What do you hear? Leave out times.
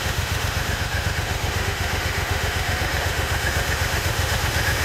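Triumph Bonneville America LT's 865cc parallel-twin engine running steadily at idle.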